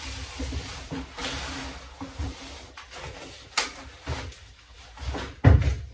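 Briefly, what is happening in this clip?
Plastic wrapping and a quilted padded wing bag rustling and crinkling as they are handled and pulled open, with a few dull knocks against a wooden workbench.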